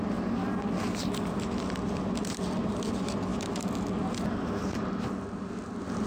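Trolza-5275.05 Optima trolleybus running: a steady low hum inside the passenger area, with a scatter of light clicks and rattles and one sharp click about four and a half seconds in.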